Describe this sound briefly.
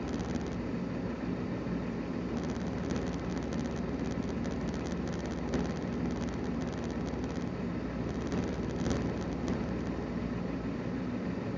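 Heavy diesel semi-truck engine idling steadily.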